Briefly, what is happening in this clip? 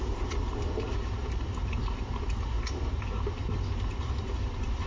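A cat eating wet food from a stainless steel bowl.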